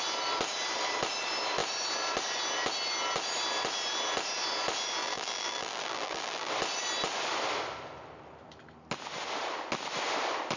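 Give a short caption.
Cartridges clicking as they are pressed one by one into a pistol magazine.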